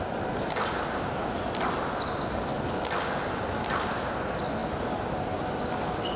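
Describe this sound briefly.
Squash rally.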